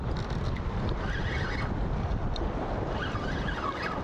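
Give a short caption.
Strong wind buffeting the microphone in a steady low rumble, with waves washing against the jetty rocks.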